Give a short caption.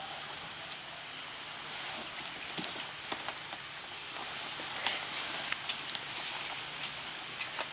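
Insects keep up a steady high-pitched buzzing chorus. Light rustles and clicks come and go as a red kayak is handled and dragged through grass.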